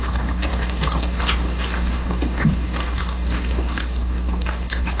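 Chewing and small mouth sounds of two people eating pasta: a scattering of soft ticks and smacks.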